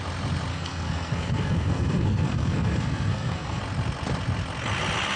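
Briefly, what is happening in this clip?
Fire trucks pulling out to an emergency call: truck engines running and pulling away.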